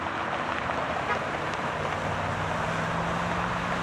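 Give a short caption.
Boeing 787 Dreamliner jet engines.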